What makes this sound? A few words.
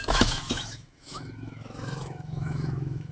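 plastic bags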